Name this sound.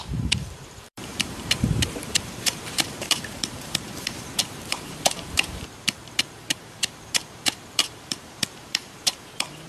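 pestle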